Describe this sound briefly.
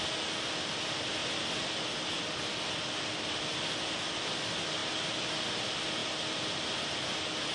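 Model aircraft's motor and propeller running steadily in flight, heard from a camera mounted on the airframe, with a rush of airflow over it. A faint hum in the sound sinks slightly in pitch over the half minute.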